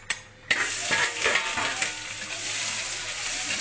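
Chopped onions tipped into hot oil with whole spices in a wok-shaped pan, starting to sizzle suddenly about three-quarters of a second in after a single short knock, then frying steadily with light scraping of a spatula.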